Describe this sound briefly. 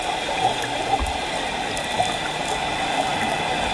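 Underwater ambience heard through a camera's housing: a steady muffled rush with a thin steady whine above it and scattered faint clicks.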